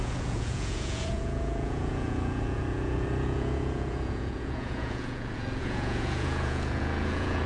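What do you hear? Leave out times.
Yamaha Kodiak ATV engine running steadily under way.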